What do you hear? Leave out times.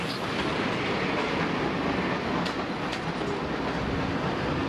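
A train of heritage railway coaches running along the track and drawing away.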